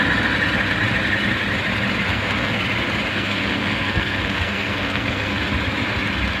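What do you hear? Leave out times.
Model container train running past on the layout's track.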